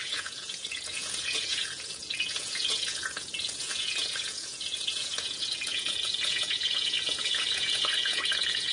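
Food sizzling in hot oil in a pan: a steady high hiss with small crackles, louder in the last few seconds.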